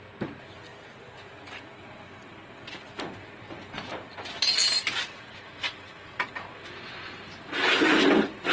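A thin pry tool scraping along the edge of a Samsung Galaxy J7 Prime, between the display and the frame, cutting through the screen adhesive. Scattered small clicks come first, then a rasping scrape about halfway through and two louder scrapes near the end.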